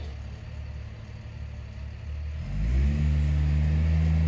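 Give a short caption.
Cat 928G wheel loader's diesel engine running at low revs.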